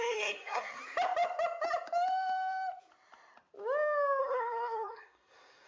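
A woman laughing and letting out high, drawn-out exclamations, ending in one long falling 'ooh' about four seconds in.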